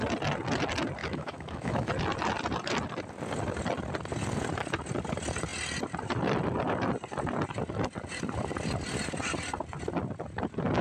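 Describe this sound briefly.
Heavy wind buffeting the microphone while riding in an open-sided motor vehicle, in uneven gusts, with the vehicle's engine and road noise running underneath.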